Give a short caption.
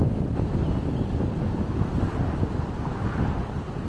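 Wind rumbling on the microphone of a moving car, over the steady rush of road noise.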